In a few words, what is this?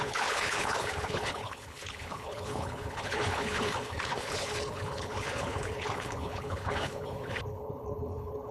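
wading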